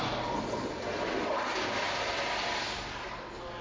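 A public restroom toilet flushing with a strong rush of water that builds about one and a half seconds in, then eases off; the flush pressure is pretty good.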